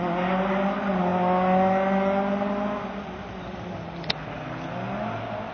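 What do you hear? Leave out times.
Slalom competition car's engine revving hard through the gears, its pitch climbing and dropping again and again as it accelerates and lifts.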